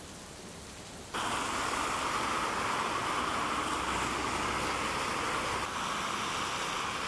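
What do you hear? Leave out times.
Heavy rain, a steady hiss, on flooded streets.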